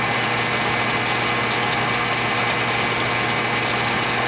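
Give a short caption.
Hardinge HLV-H toolroom lathe running steadily under power, a constant mechanical hum with several held tones.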